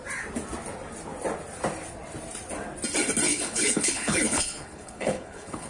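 Heavy fish-cutting knife knocking and scraping on a wooden chopping block in a string of sharp knocks, with a louder stretch of clattering and scraping about two and a half seconds in.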